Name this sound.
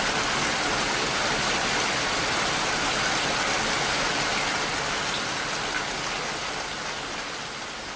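rain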